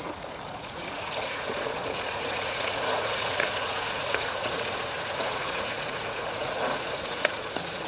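Chopped tomatoes sizzling in hot cold-pressed groundnut oil with mustard seeds, cumin, ginger and garlic in a kadhai: a steady frying hiss with a few sharp pops, stirred with a wooden spatula.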